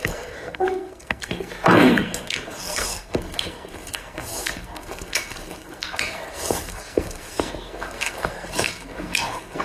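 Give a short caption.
Close-up eating sounds from two people eating chicken curry and rice by hand: wet chewing and lip smacking, with many small clicks.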